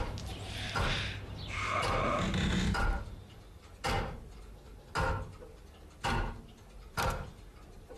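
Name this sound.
clock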